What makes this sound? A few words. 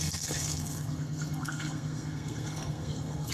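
pouring water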